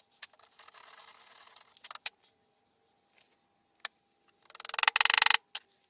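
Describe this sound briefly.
Woodworking at a bench: scattered knocks and clicks of wood, pegs and tools being handled.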